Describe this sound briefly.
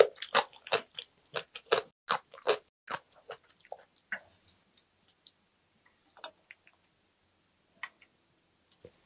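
Close-up mouth sounds of someone eating ramen noodles: wet chewing and smacking, a quieter spell.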